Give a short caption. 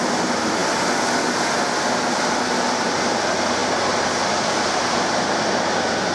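Madrid Metro Serie 2000B train running into the station and coming to a stand, with a steady drone while it stands.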